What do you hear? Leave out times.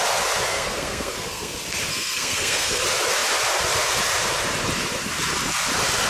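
Steady wash of surf on a beach, with wind buffeting the microphone.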